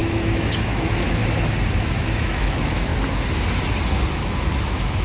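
Steady low rumble of motor vehicles, with wind buffeting the microphone.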